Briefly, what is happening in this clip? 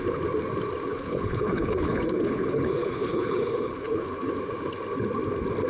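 Scuba regulator breathing recorded underwater.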